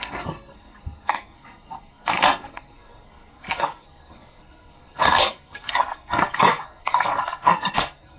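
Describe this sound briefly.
Small model Leopard tank crunching and cracking under a sneaker's repeated stomps and grinding: a fast, irregular run of short cracks.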